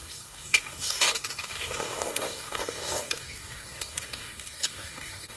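Metal spoons clinking and scraping against ceramic plates as people eat soup. There are a few sharp clinks, the loudest about half a second in, then lighter taps and scrapes.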